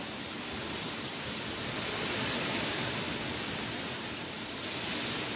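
Wind blowing through tall grass: a steady rustling hiss that swells in gusts about two seconds in and again near the end.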